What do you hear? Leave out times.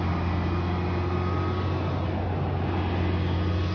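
Heavy truck's diesel engine running steadily with road noise, a low even hum.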